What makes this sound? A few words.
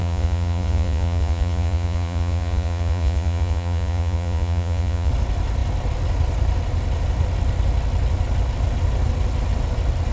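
car engine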